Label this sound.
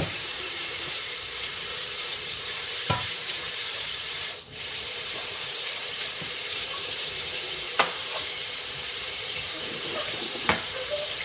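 water tap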